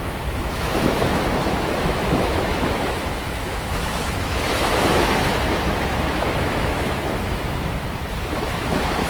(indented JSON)
{
  "title": "雙口, Lieyu Township - At the beach",
  "date": "2014-11-04 10:21:00",
  "description": "Sound of the waves, At the beach\nZoom H2n MS+XY",
  "latitude": "24.44",
  "longitude": "118.23",
  "altitude": "4",
  "timezone": "Asia/Shanghai"
}